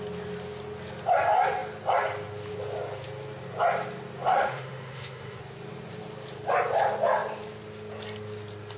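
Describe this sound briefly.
A dog barking in short bouts.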